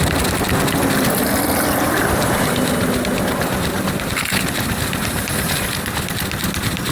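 Footsteps of a person walking on a paved path: a steady run of light clicks over a low rumbling background.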